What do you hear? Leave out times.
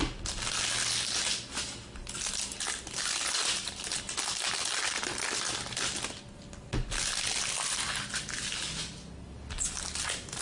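Foil wrappers of 2018 Bowman Chrome baseball card packs being torn open and crinkled by hand, in repeated bursts of crackling with short lulls between.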